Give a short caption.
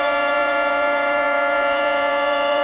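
Federal Signal 3T22 three-tone storm warning siren sounding its steady alert signal at full speed for a monthly siren test: a loud, held chord of several pitches that does not rise or fall.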